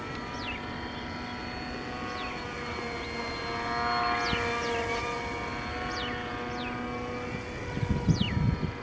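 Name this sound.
RC airplane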